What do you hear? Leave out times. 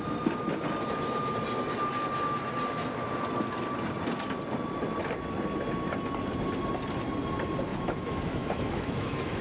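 Freight train of old boxcars rolling past at close range: a steady rumble of wheels on the rails with scattered clicks.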